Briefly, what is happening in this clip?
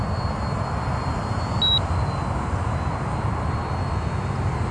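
Distant engine drone of a radio-controlled Extra model airplane flying high overhead, under a steady outdoor rush.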